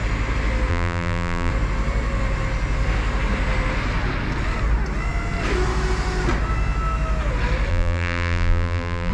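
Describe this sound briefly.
Skyjack SJIII-6832 electric scissor lift being driven.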